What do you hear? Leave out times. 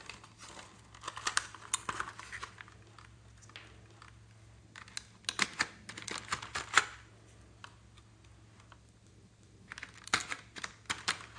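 Hard plastic toy makeup cases being handled, opened and clicked: scattered clicks and taps, with several spells of crackling and crinkling.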